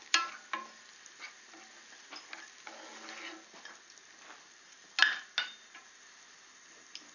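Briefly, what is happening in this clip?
Onions, peppers and tomatoes frying faintly in a pan, stirred with a utensil, with a few sharp clinks of utensils.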